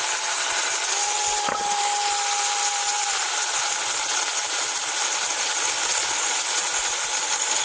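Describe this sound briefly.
Small cordless one-handed electric mini chainsaw running steadily and cutting through a wooden log, the chain chewing through the wood. A humming note comes and goes several times over the cutting noise.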